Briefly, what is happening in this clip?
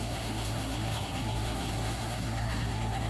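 A tractor-driven soybean threshing machine running steadily: a loud, even engine drone with a strong low hum and a wide spread of mechanical noise.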